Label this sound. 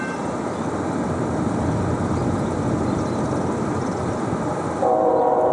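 train horn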